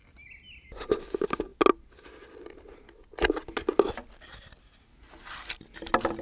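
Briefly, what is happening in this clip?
Hand-tool woodworking on a hewn log beam.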